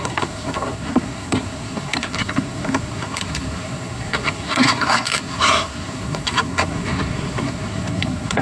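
Fine-tipped tweezers clicking and scraping in the output jack hole of a hollow-body Epiphone Casino guitar while fishing for the fallen jack: scattered small, irregular clicks and ticks, a few louder ones, with a short cluster near the end.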